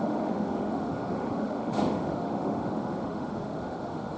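Tokyo Metro 03 series subway train standing at the platform with its doors shut, running with a steady hum. There is a single sharp click about two seconds in and a short burst of hiss near the end, just before it pulls away.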